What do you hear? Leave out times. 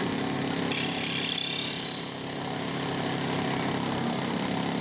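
MC2022 automatic wood ball lathe running: a steady motor hum under the dense noise of its cutters turning a wooden blank.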